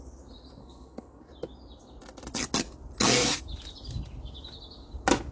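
Knocks and clatter of a collapsible plastic washing-up bowl being handled, the loudest a short rustling clatter about three seconds in, with another sharp knock near the end. Small birds chirp now and then over a steady low wind rumble.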